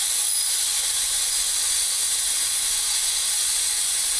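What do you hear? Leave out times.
High-speed dental handpiece with water spray cutting a tooth down for a crown: a steady high hiss under a thin whine whose pitch wavers and dips as the bur bears on the tooth.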